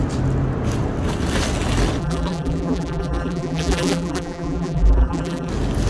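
Bubble wrap crinkling and rustling in irregular bursts as it is folded and pressed around a cardboard box.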